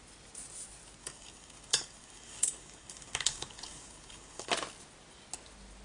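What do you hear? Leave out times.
A small metal Revell paint tin being handled and its press-fit lid prised off: scattered light clicks and taps of metal on metal and on the desk, about a dozen in all.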